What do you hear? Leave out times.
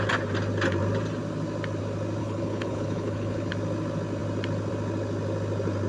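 JCB backhoe loader's diesel engine running steadily while it digs.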